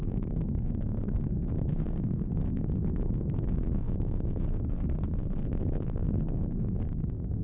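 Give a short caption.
Super Heavy booster's 33 Raptor rocket engines firing in a static fire test.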